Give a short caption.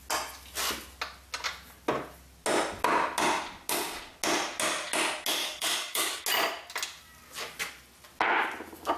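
Soft-faced hammer tapping the front crankshaft of a 1956 Ariel Square Four engine to drive the crankcase halves apart. A few single taps.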